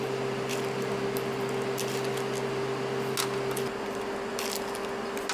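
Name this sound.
chocolate pieces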